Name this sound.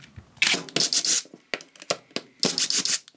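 impact driver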